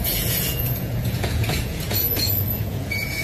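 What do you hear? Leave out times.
Hopper wagons of a limestone freight train rolling past.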